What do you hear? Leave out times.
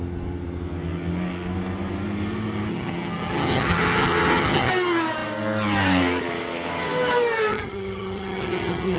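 Four-stroke sport motorcycles on a race track passing at speed, their engines revving up and down through the gears with the pitch rising and falling as each bike goes by. Several passes follow one another.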